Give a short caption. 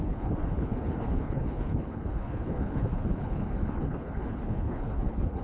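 Motorcycle riding along at steady speed, its engine running under a steady rush of wind on the helmet-mounted microphone.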